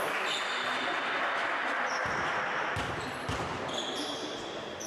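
A basketball bouncing on the gym floor, with about three bounces in the middle, against a steady background noise of the sports hall.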